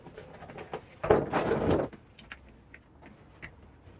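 Small clicks and knocks of a brush cutter's guard and shaft being handled, with one louder scrape lasting under a second, about one and a half seconds in, as the guard is slid up the shaft.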